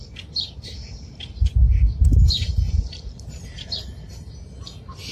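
Birds chirping in short, repeated calls, with a few low thumps about one and a half to two and a half seconds in.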